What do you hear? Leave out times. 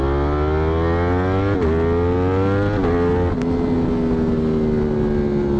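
Ducati Streetfighter V4's V4 engine accelerating through several upshifts, its pitch climbing and dropping back at each gear change.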